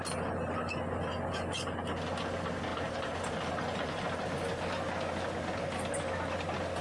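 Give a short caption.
Komatsu PC200 crawler excavator travelling on its steel tracks: the diesel engine runs steadily while the track links clank over rocky ground in a continuous run of clicks.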